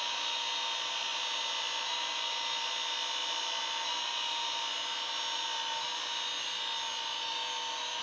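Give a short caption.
Toy Husqvarna 125B children's leaf blower, its small electric fan motor running steadily: an even high whir with a thin steady whine.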